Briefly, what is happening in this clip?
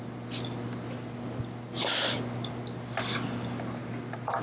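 Room tone with a steady low electrical hum.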